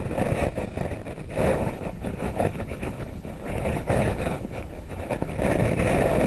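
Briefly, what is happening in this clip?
Muffled underwater rumble picked up through a GoPro's waterproof housing.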